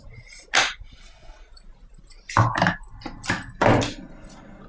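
Steel mixer-grinder jar being handled: a sharp clink of the lid about a second in, then a few knocks and clicks as the jar is set onto the motor base. Right at the end the electric mixer grinder switches on with a loud, steady whirring, the loudest sound here, grinding the wet masala paste.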